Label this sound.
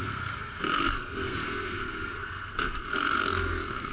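dirt bike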